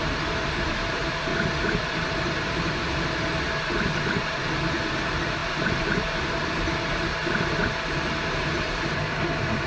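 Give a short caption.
3D printer running: cooling fans hissing steadily while the stepper motors whirr in short, shifting tones as the print head moves.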